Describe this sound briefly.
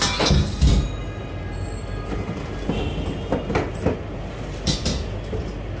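Eggs clinking and a stainless steel basket and colander clattering in a steel sink.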